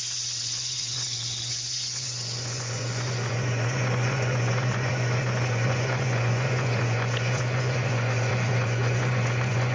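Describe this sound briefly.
Metal lathe running with a steady hum while abrasive is held against the spinning metal pulley, a hissing scrape of sanding over the motor sound.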